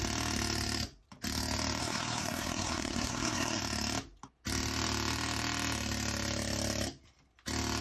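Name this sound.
chipping hammer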